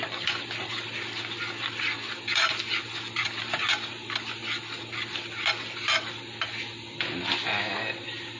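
Plastic spatula stirring and scraping through thick, melting cheese sauce in a nonstick frying pan, with scattered sharper taps and scrapes against the pan as the sauce starts to bubble. A steady low hum runs underneath.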